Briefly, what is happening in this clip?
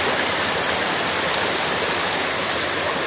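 Shallow rocky stream rushing over stones.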